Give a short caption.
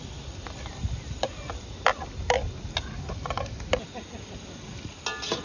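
A metal slotted spoon clinking and scraping on a porcelain plate as chopped onions are scraped into a pot of diced potatoes.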